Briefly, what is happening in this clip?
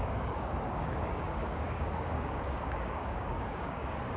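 Steady city street ambience: a low, even rumble of distant traffic.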